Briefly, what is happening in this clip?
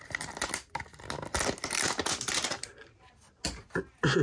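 Plastic packaging of a trading-card pack crinkling and tearing as it is ripped open.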